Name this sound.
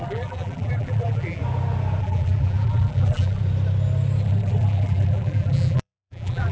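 car engine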